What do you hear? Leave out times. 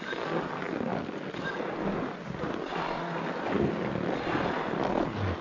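Skis sliding and carving over snow during a downhill run, a continuous uneven rush of noise with wind on the microphone.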